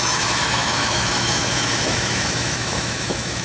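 A long breath blown by mouth into an inflatable bird toy's valve: a steady rushing hiss that starts abruptly and slowly fades, with a few faint ticks in the second half.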